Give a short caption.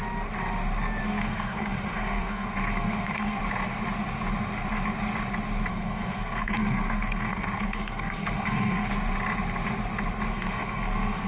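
Steady rush of airflow over a camera mounted on a hang glider in flight: wind noise on the microphone with a low rumble.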